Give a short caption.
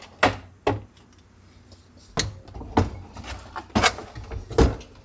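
Containers, bottles and storage cases being handled and set down on refrigerator shelves: a long series of separate thunks, knocks and clinks with short pauses between them.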